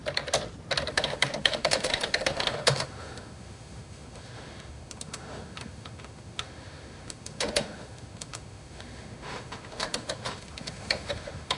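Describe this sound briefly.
Typing on a Dell computer keyboard.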